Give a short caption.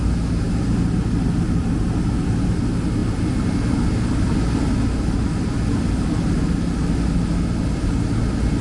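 Steady roar of a Boeing 767-300's twin jet engines and rushing air, heard inside the cabin while the airliner climbs after takeoff, with a low steady hum running underneath.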